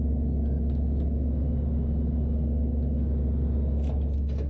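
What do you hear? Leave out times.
Flatbed tow truck's engine running with a steady low drone.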